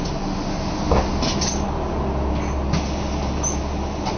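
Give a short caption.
Interior of a city bus standing with its engine idling: a steady low hum, with scattered clicks, knocks and short squeaks.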